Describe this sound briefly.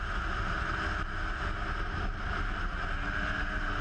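2007 Polaris IQ 600 HO snowmobile's two-stroke twin engine running steadily at cruising speed under way, heard with wind and track noise.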